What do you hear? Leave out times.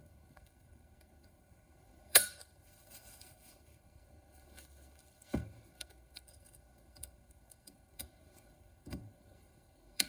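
Small metal engine parts clinking and clicking as pistons, wrist pins and circlips are handled during piston assembly.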